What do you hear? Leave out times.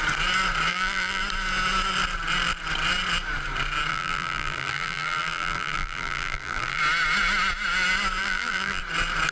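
Go-kart engine heard close up from onboard, running hard on an ice track. Its pitch rises and falls over and over as the driver accelerates out of corners and lifts off going into them.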